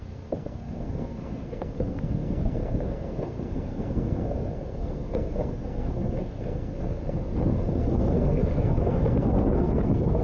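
Wind buffeting the microphone of a handlebar-mounted camera on a moving bicycle, a low rumble that grows clearly louder about three-quarters of the way through as the bike picks up speed. A couple of light clicks are heard earlier.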